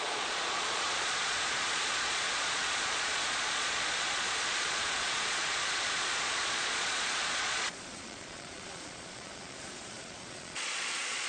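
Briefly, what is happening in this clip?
Small model turbine jet engine running hard on diesel fuel: a loud roar with a high, steady whine, broken by a few abrupt jumps in level.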